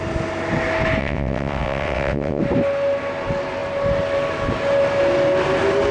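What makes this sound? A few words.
tornado siren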